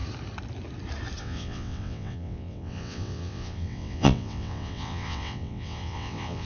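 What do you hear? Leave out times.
Mostly faint.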